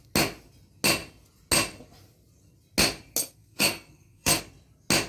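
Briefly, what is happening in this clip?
Hand hammer forging a glowing pamor billet on an anvil.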